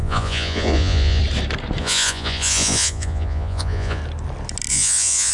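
Salmon fly reel's click-pawl ratchet rasping in three short bursts as line is worked off or onto the spool, the last burst about a second long, over a steady low rumble.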